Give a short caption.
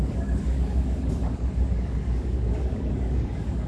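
Steady low rumble of the Thousand Sunny replica boat's engine, heard inside its cabin.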